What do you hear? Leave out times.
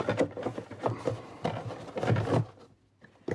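A cardboard box and its foam packing insert being handled.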